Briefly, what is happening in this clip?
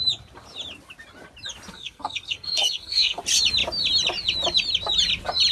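Domestic chicks peeping without pause, a rapid stream of short, high, falling cheeps, with a hen clucking now and then.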